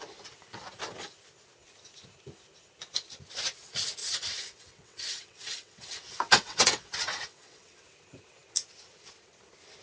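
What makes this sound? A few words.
steel ruler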